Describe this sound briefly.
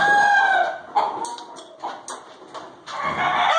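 Gamecocks (fighting roosters) crowing, several long drawn-out crows.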